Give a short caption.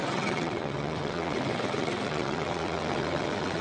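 A heavy engine running steadily at a constant pitch.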